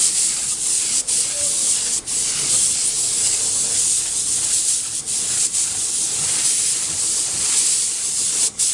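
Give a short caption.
Compressed-air paint spray gun hissing steadily as it sprays a coat of red paint onto a motorcycle fuel tank, with a couple of brief breaks.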